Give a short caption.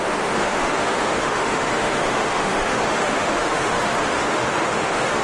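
Steady, unbroken rushing water noise, like a stream or light rain, at an even level throughout.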